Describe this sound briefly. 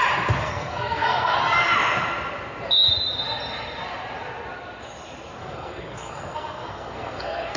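Indoor volleyball match: the ball being struck and bouncing, voices shouting and cheering, and several short, high referee whistle blasts, all echoing in a large gym.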